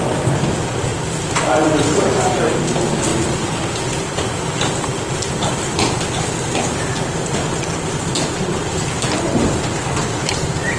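Room sound of people moving about a church sanctuary: faint murmured voices, shuffling and scattered small clicks and knocks, with one sharp click about ten seconds in.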